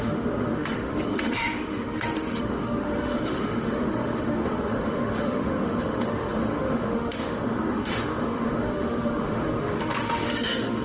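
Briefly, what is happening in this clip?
Scattered clinks and knocks of small metal parts being handled and tossed while a light fixture is dismantled for scrap.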